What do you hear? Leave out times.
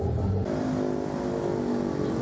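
Road traffic in a jam: vehicle engines running.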